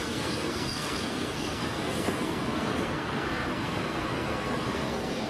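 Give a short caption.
EP2K DC electric locomotive and its double-deck passenger coaches rolling slowly into the platform: a steady rumble of wheels on rail.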